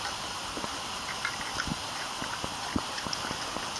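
Scattered small clicks and knocks of hands working the seat-pad clip loose on a Radio Flyer 4-in-1 trike, with one sharper knock about three seconds in, over a steady outdoor hiss.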